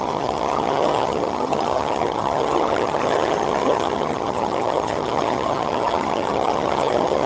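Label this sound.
stream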